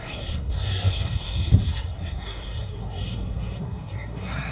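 Harsh bird squawks, repeated several times, over a low steady rumble, with a single thump about two seconds in.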